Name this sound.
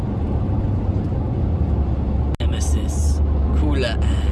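car interior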